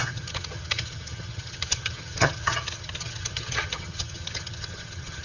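Chicken skin and bones frying in a little rendered fat in a non-stick pot: a steady sizzle with many sharp pops and crackles, a few louder ones just after the start and about two seconds in.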